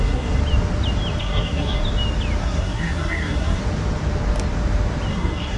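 A songbird sings a short, quick phrase of high chirps twice, about five seconds apart, with a shorter call in between, over a steady low rumble.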